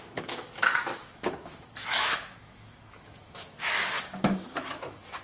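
Scooter seat being unlatched and lifted to open the under-seat storage bin: a string of plastic clicks and knocks, with two brief rustles about two and four seconds in.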